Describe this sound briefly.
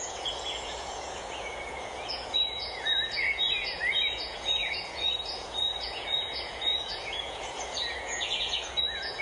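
Several birds chirping and calling in quick, overlapping notes, including runs of short, evenly repeated high notes, over steady background noise.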